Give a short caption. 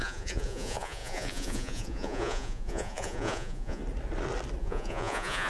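Ice topped with matcha milk powder and passion fruit being bitten and chewed, a dense run of irregular crunches and crackles from mouthfuls of ice.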